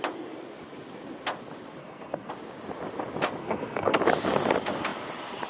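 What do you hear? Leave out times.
Rain falling.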